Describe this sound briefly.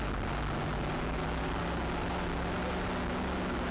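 Monster truck's engine running hard, heard very loud and distorted from inside the cab.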